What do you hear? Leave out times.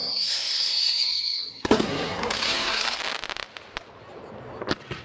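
Fireworks going off.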